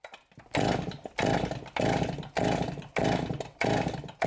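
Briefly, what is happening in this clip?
A Stihl MS441 two-stroke chainsaw being cranked over by its pull starter with the spark plug out and a compression gauge fitted.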